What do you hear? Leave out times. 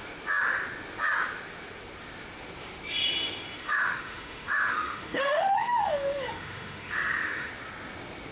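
A crow cawing repeatedly.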